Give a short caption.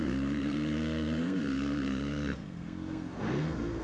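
Kawasaki four-stroke motocross bike's engine under race riding, its pitch climbing hard and falling away again and again as the throttle is opened and shut through corners and jumps, with a few brief dips as power is cut. Wind rushes over the helmet-mounted microphone.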